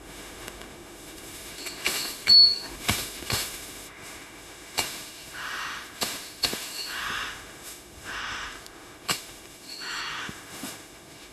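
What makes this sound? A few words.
crow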